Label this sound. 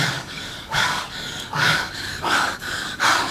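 breathing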